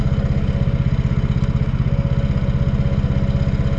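The 14 hp Kohler single-cylinder engine of a Woodland Mills HM126 sawmill running steadily at an even speed, with no cut under way.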